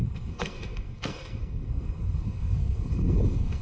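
Byrna SD CO2-powered launcher firing two sharp shots about two-thirds of a second apart, the balls striking a tree trunk and chipping off bark.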